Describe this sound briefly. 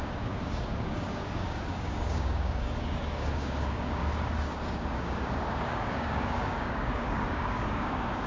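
Steady rumble and running noise of vehicles in motion.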